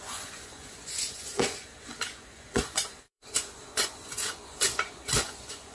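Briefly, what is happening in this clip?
Irregular sharp clicks and knocks, about a dozen.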